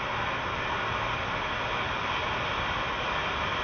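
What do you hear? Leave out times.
Steady rushing of a waterfall.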